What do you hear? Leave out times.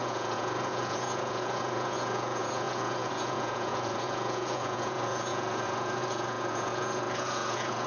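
16 mm film projector running.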